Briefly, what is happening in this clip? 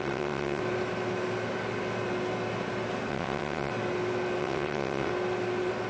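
John Deere combine harvester running steadily, heard from inside its cab: an even engine and machinery drone with a constant hum tone.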